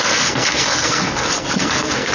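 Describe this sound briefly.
Paper towels rustling and crinkling as they rub a small cast-iron lathe change gear dry, with scattered light scrapes and taps.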